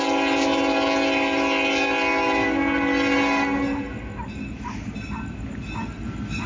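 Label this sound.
train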